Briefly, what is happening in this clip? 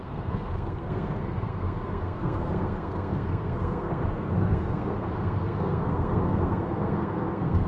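Steady road and engine noise of a car driving at highway speed, heard from inside the cabin.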